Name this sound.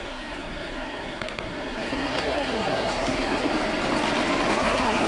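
vehicle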